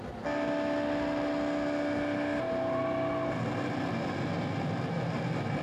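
Live rock band playing loud: distorted electric guitars hold sustained notes over a rumbling low drone, jumping in loudness about half a second in and shifting to a new held note about halfway through.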